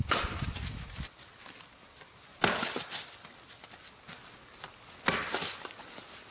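An axe splitting firewood on a chopping log: three sharp strikes about two and a half seconds apart, each followed by a short crack of the wood giving way.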